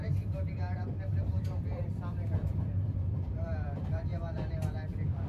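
Steady low rumble of the Tejas Express running, heard inside the passenger coach, with voices talking over it.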